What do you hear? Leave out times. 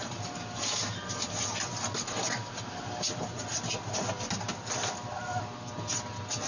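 Young Labrador puppies scrabbling and shuffling on cardboard, many small scrapes and clicks, with a few faint short calls at times.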